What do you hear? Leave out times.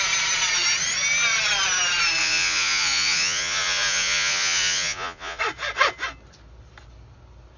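A corded electric rotary tool grinding wood.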